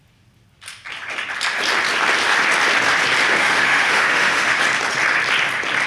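Audience applauding at the close of a talk: the clapping starts about half a second in, swells to a steady level, and dies away near the end.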